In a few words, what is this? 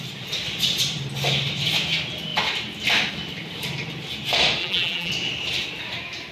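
cardboard pieces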